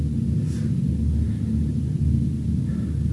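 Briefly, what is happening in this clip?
Steady low electrical hum from the powered-up Aristomat 1310 machine.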